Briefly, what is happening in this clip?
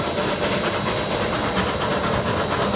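Three-truck Shay geared steam locomotive #7 working hard upgrade. Its rapid, even exhaust beat mixes with the rumble and clatter of the train, heard from an open car close behind it, over a steady high whine.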